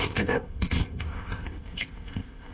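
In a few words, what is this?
ratchet spanner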